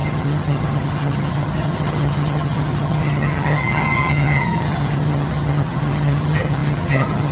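A single drawn-out animal call with a clear pitch, faint and distant, about three seconds in and lasting a second and a half, over a steady low hum. A few light brush strokes on paper come near the end.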